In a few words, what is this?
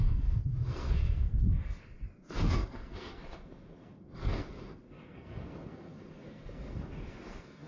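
shotgun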